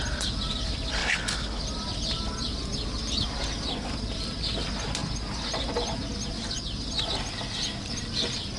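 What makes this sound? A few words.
fire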